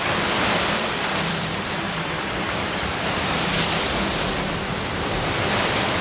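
Flash-flood water rushing and churning over rocks in heavy rain, a loud steady wash of water noise, with a low steady tone underneath.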